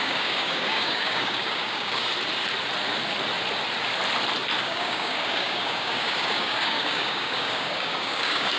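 Pool water splashing and lapping steadily as swimmers swim front crawl close by, with a couple of light knocks.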